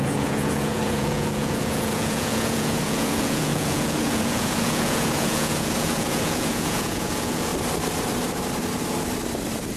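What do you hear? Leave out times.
Inboard engine of a Tige wakeboard boat under load, towing a rider up and along.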